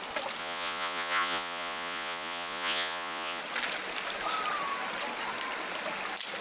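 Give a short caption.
Dry wooden sticks knocking and cracking against each other and the stones as firewood is handled and laid.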